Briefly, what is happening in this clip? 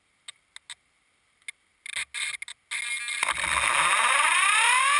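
Knocks and handling sounds with short silences.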